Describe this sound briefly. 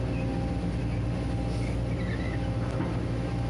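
Diesel engine of a Hitachi Zaxis 130 amphibious excavator running steadily under work, a constant low drone with a few faint clicks.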